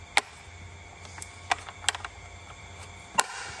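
A tool case being shut and its latches snapped closed: about five sharp clicks, the loudest early on and near the end.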